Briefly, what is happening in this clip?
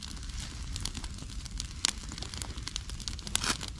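Campfire of sticks and green twigs crackling, with irregular sharp pops and snaps over a low steady rumble.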